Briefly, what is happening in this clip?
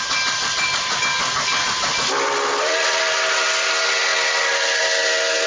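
Steam locomotive whistle of Nickel Plate Road 2-8-4 No. 765 blowing a loud multi-note chord in long blasts.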